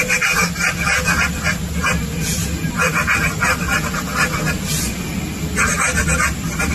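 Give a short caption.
Fountain pen with a Jowo #6 medium steel nib writing cursive on paper: faint scratching of the nib in runs of strokes, with short pauses between words.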